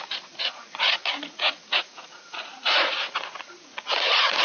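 Plastic lanyard lacing strands rustling and scraping against one another in short, irregular scratches as they are pulled over and under to braid the stitch.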